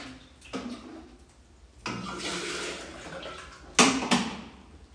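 Water running from a kitchen tap into a stainless-steel kettle for about a second and a half, followed by a sharp clunk about four seconds in.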